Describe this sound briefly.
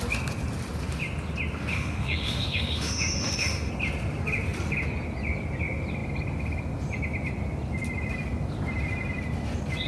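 Paper pages of a handmade junk journal rustling and being turned, in short scattered rustles.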